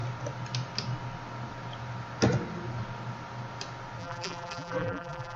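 Scattered clicks of a computer mouse and keyboard, a few separate clicks with one louder knock about two seconds in and a soft thump near the end, over a faint steady electrical hum.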